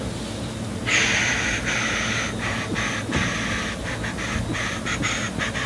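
Trading cards rubbing and sliding against one another as a stack is handled and sorted, a soft, raspy rustle that starts about a second in and comes in short, broken strokes.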